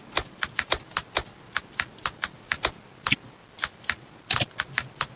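Typing on a computer keyboard: a run of faint, quick key clicks at uneven spacing, about four a second, stopping shortly before the end.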